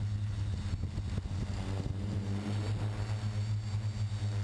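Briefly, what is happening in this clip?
Xaircraft X650 quadcopter's electric motors and propellers running close to the microphone, a loud, steady low hum with a rushing haze over it.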